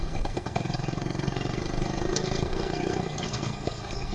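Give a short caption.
Small motor vehicle engine running as it drives across open ground, its pitch rising and falling with the throttle.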